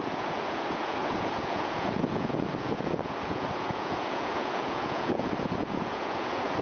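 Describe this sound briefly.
Muddy floodwater of the swollen Gallikos river rushing and churning over a submerged crossing, a loud steady rush of water, with wind gusting on the microphone.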